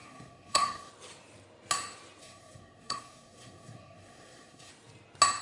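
Dough being kneaded by hand on a marble rolling board, with a sharp clink and a short ringing tone at each push, five times at roughly one-second intervals.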